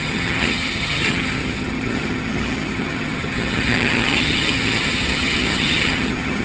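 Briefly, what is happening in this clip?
Jet ski engine and jet pump running at a steady cruising speed, a constant drone holding one pitch, mixed with rushing wind and water noise.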